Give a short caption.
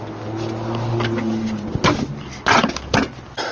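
Metal tube frame parts of a camping cot being handled and fitted together: several sharp knocks and clacks.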